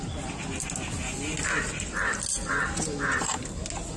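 A crow cawing faintly in the background: four short, harsh caws about half a second apart, starting about one and a half seconds in. A few faint clicks are also heard.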